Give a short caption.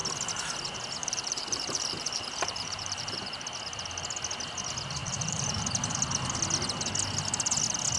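Evening chorus of crickets and other insects: a dense, fast, high-pitched pulsing over a steady high tone.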